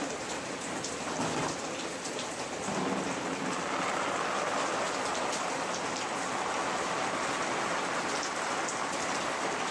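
Heavy rain pouring down on a concrete rooftop, a steady hiss of downpour that grows a little louder about three seconds in.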